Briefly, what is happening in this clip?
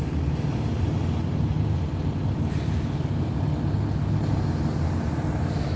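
Diesel school bus engines idling and running steadily, with four short hisses of air from the buses' air brakes.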